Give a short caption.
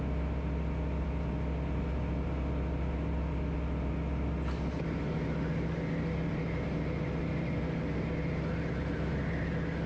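Aquila A210 light aircraft's propeller and engine running steadily in flight, heard from inside the cockpit.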